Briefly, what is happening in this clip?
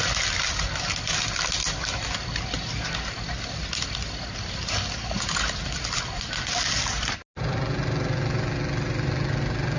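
A fire crackling and snapping in dry leaves and sticks.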